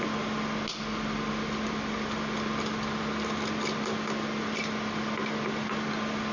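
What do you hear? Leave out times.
Irregular sharp clicks and metal clinks from a screwdriver and small steel parts being undone and set down, as the spring-loaded screws and brackets come off an IBM z9 processor module's copper cold plate. A steady hum runs under them throughout.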